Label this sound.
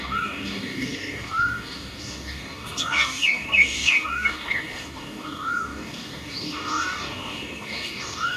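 rooster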